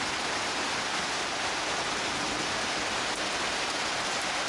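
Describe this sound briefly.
Heavy thunderstorm rain pouring steadily over the city, a dense, even hiss of downpour.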